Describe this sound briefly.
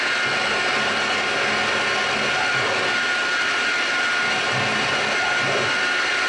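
A small CNC milling machine's spindle runs steadily as its cutter machines an aluminium control-panel plate, giving a steady whine over a dense hiss. Short low hums come and go underneath.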